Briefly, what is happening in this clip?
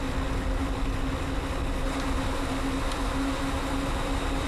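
Electric bike motor humming at one steady pitch while cruising, over a low rumble of wind and tyres on tarmac.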